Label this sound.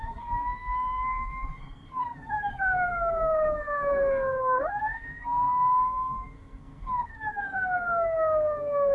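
siren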